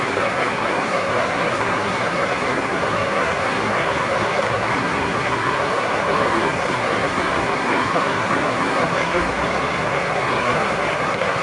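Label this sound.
diesel locomotive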